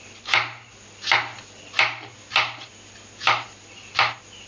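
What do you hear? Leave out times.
Kitchen knife cutting through tomatoes and knocking on a wooden chopping board.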